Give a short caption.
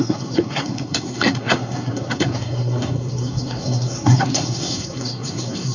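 Irregular clicks and knocks as cables are plugged in and a laptop stand is handled on a desk.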